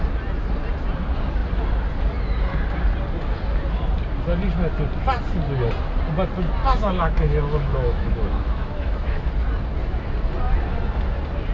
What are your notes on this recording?
konversationen wartender taxifahrer an kölns touristenmeile dom - zufalls aufnahmen an wechselnden tagen, soundmap nrw: social ambiences/ listen to the people - in & outdoor nearfield recordings